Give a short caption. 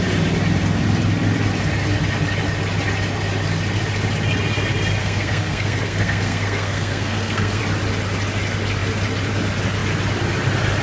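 A steady low electrical hum with water running and splashing under it, as from an aquarium tank's water pump circulating the water.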